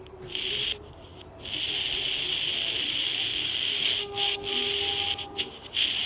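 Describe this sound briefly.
Hiss from a superregenerative 433 MHz receiver module through a small speaker, cut into silence again and again by short presses of a 1-watt handheld transmitter's push-to-talk: each carrier quiets the receiver.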